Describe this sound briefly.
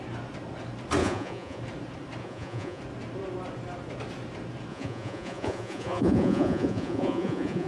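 Bowling alley.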